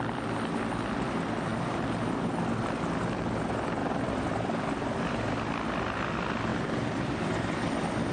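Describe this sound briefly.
Helicopters flying low and hovering: a loud, steady noise of rotors and turbine engines with a constant low hum.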